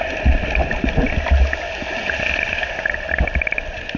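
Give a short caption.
Muffled underwater sound of the sea heard through an action camera's waterproof housing: a steady hiss and hum.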